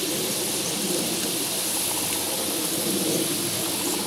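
Steady outdoor background ambience: an even hiss with a faint steady high-pitched band and a low hum, with no distinct events.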